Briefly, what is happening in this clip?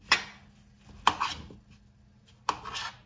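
Kitchen handling noises: a few sharp knocks and clatters of items being picked up and set down, with rustling and scraping in between.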